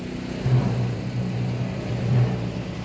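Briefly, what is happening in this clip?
Sousaphones and other low brass of a procession band playing held bass notes.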